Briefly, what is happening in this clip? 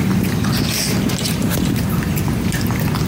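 A Shih Tzu eating sardines and rice off a plate: faint, irregular chewing and lip-smacking with short clicks.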